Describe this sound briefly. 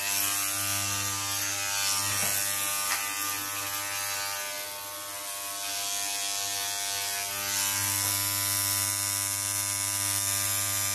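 Corded electric hair clippers buzzing steadily while trimming a man's own hair.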